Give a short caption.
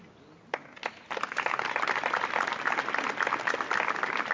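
Audience applauding.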